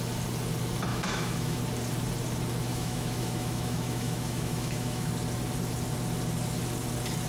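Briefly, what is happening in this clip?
Asparagus and other vegetables sizzling steadily in a frying pan on a gas burner.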